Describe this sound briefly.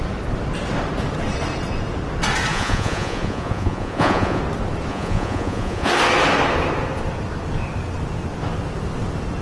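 Busy city street traffic noise, broken by a few short sudden noises.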